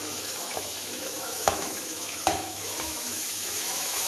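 Ginger-garlic paste frying in hot oil in a kadai with a steady sizzle while it is stirred, with two sharp knocks a little under a second apart near the middle.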